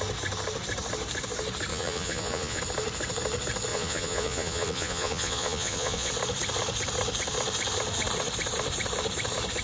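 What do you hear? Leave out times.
Model tandem steam engine running on live steam: a fast, even run of exhaust beats over a steady hiss of steam.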